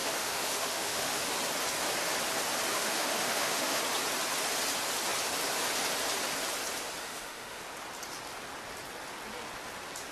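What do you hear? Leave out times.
Heavy rain beating hard on the canvas of a tipi, heard from inside.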